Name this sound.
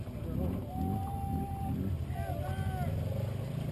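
ATV engine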